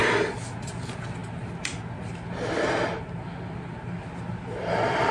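A person blowing hard three times inside a closed full-face motorcycle helmet, breathing onto the visor to test it for fogging; each breath is a short rush of air, about two and a half seconds apart.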